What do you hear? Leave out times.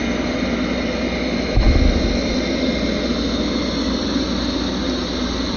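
Roborock Q Revo robot vacuum running on carpet: a steady drone from its suction fan and brushes, with a faint high whine.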